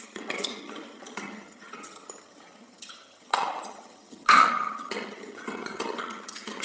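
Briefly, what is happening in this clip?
Close-miked mouth sounds of eating: irregular chewing with sharp crunches and wet clicks and smacks of the lips and tongue.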